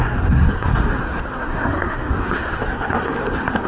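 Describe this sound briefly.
Mountain bike rolling down rocky singletrack: tyres crunching over gravel and loose rock, with frequent small rattles and knocks of the bike and handlebar camera mount. The sound is muffled, as through a cased action-camera microphone.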